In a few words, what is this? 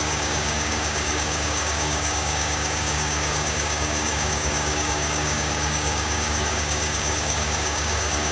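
hum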